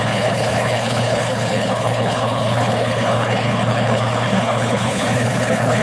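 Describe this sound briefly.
Gleaner R60 combine's diesel engine running steadily at constant speed: an even low drone that does not rise or fall.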